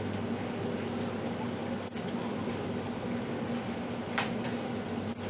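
Northern cardinal giving two sharp, high chip notes, about one and a half seconds in and again near the end, with a softer click between them, over a steady low hum.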